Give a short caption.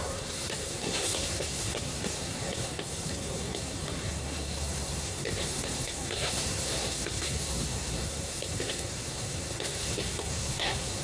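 Char kway teow noodles sizzling in a hot wok while a metal spatula scrapes and clanks against the wok many times at an irregular pace.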